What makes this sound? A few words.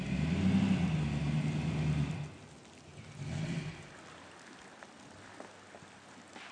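truck engine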